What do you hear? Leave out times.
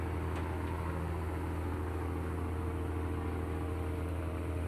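Passenger boat's engine running with a steady low drone, mixed with the rush of the churning wake water alongside the hull.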